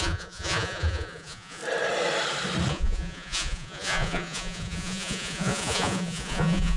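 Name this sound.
hand tools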